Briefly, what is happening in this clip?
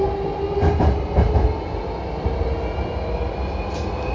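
Electric commuter train pulling away, heard inside the car at its doors: the motor whine rises steadily in pitch as the train picks up speed, over the low rumble of the running gear.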